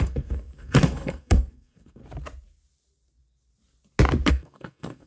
Sound effects > Objects / House appliances
OBJCont-Samsung Galaxy Smartphone, CU Bin, Plastic, Unlatch, Open, Close, Latch Nicholas Judy TDC
A plastic bin unlatch, open, close and latch.
bin, close, foley, latch, open, Phone-recording, plastic, unlatch